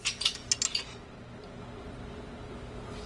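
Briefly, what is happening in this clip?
Steel flat bar clinking against the metal dies and frame of a manual compact bender as it is set back in for further bending.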